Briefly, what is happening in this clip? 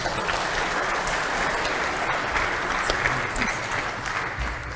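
Congregation applauding.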